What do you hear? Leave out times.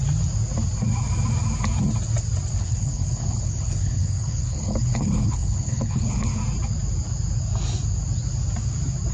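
Steady, high-pitched drone of forest insects, unbroken throughout, over a low background rumble.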